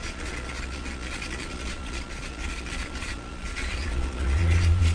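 Craft stick stirring pigment into epoxy resin in a small mixing cup: faint, quick, repeated scraping strokes. A low rumble comes in about four seconds in.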